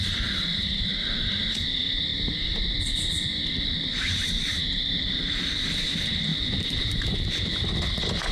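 Steady high-pitched chorus of night insects trilling without a break, with a sharp click about one and a half seconds in and a few small clicks and crackles near the end as the pine needles catch fire.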